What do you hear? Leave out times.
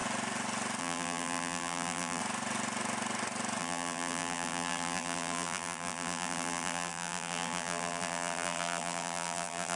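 Sears Suburban garden tractor's engine running steadily while the tractor pushes dirt with its front blade.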